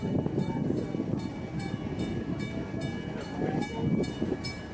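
1870s steam locomotive chuffing at a slow, even pace, about three to four exhaust beats a second, over the rumble of the train's cars rolling on the track. A steady high-pitched tone sounds underneath.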